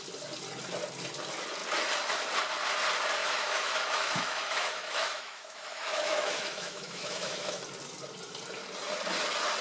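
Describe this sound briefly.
Hot tap water running and splashing into a plastic tub of .223 brass cartridge cases, which clink against each other as they are swirled to rinse out the tumbling soap.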